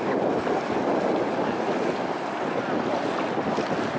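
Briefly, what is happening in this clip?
Ocean surf washing over a shallow beach, a steady rush of breaking and receding water.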